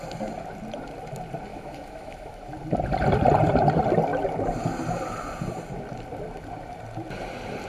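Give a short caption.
Underwater bubbling from a scuba diver's regulator exhaust.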